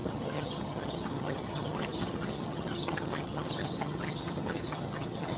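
Steady outdoor background noise with faint, scattered bird chirps and a few light ticks.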